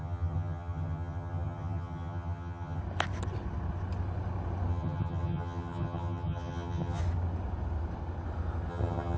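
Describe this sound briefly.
Road traffic.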